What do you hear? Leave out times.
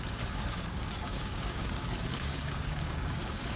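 Heavy rain on a car's windshield and roof, heard from inside the moving car, over a steady low rumble of tyres on the wet road.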